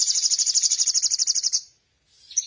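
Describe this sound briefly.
Male olive-backed sunbird singing in a wire cage.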